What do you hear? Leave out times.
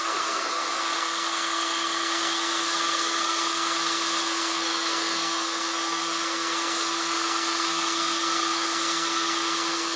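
Black & Decker KX1600 1400 W heat gun switched on with a click.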